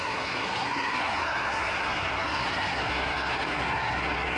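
Steady road noise of coaches and cars passing on a toll road, with a low engine and tyre rumble that swells about two seconds in as more vehicles approach.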